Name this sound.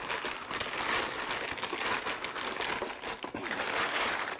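plastic bag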